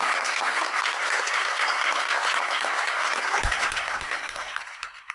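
Audience applauding, dying away about four and a half seconds in, with a few low thumps near the end.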